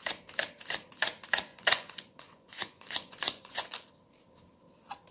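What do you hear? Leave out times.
A deck of tarot cards being shuffled by hand.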